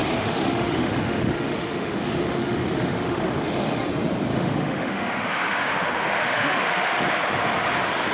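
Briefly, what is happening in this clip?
An Airbus A380's four Engine Alliance GP7200 turbofans running as the airliner rolls slowly on the ground, a steady, even jet engine noise.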